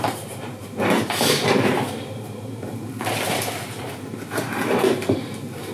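Black plastic plant pots and potting compost being handled on a plastic tray: irregular scrapes and rustles with a few light knocks, the sharpest near the end.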